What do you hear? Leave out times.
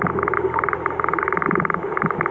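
A mountain stream heard underwater: a steady churning rush with rapid clusters of small clicks and bubbling.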